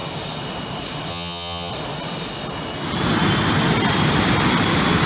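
F/A-18 jet engines running on the flight line: a steady rush with a high turbine whine, getting louder about three seconds in as a jet taxis past.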